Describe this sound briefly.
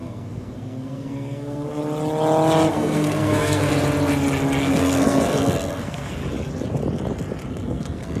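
Several Fórmula 1800 single-seater race cars with 1.8-litre engines approach and pass close by at speed.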